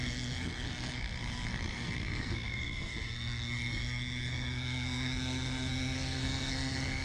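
Mini pocket dirt bike's 49cc two-stroke single-cylinder engine running at a fairly steady speed, giving a continuous high-pitched whine over a low rumble that wavers only a little in pitch.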